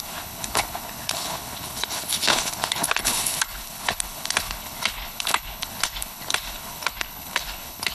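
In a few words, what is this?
hand saw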